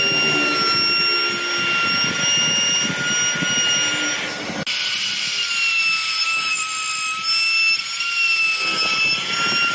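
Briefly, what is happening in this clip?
Compact trim router running with a steady high-pitched whine as it routes into wood.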